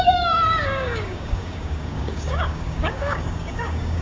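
A child's long, high-pitched yell that falls away in pitch at the end, followed a couple of seconds later by a few short squeals.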